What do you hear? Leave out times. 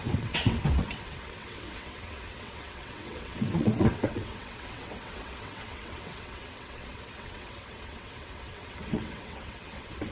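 Ground beef, onions and melting cheese sizzling in a skillet: a steady frying hiss.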